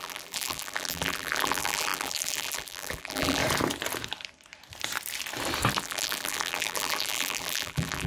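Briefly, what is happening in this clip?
Hands kneading, squeezing and folding a large mass of slime mixed with clay and beads: a dense, irregular run of small squelches, clicks and pops.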